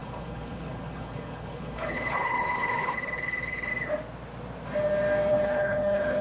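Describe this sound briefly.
Stepper motors of a DIY CNC router driving the gantry through four moves, each a steady whine at its own pitch with short pauses between.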